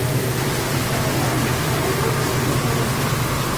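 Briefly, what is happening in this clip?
Indoor artificial waterfall splashing into a rocky pool.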